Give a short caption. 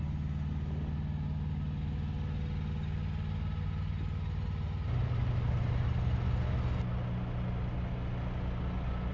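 Diesel semi-truck engines idling steadily.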